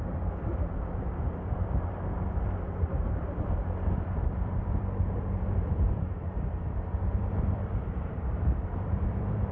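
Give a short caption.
A vehicle's engine runs steadily on the road, under a continuous rumble of road and wind noise.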